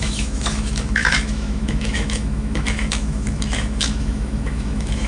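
Scattered light clicks and short scraping strokes as cardstock is handled on a craft mat and a tape runner is drawn across the back of a cardstock panel to lay adhesive. A steady low hum sits underneath.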